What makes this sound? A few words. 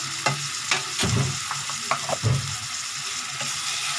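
frying food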